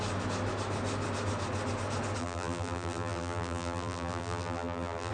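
Peeled Japanese mountain yam (yamaimo) being grated on a plastic grater: a steady, rapid rasping of several strokes a second as the yam is rubbed back and forth over the teeth.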